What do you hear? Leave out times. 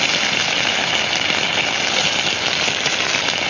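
Foil-wrapped fish sizzling steadily on a pan of molten lava rock, with fine crackling.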